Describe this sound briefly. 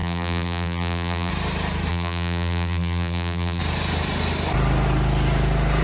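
Pressure washer running steadily, its motor humming under the hiss of the water jet spraying the truck's metalwork.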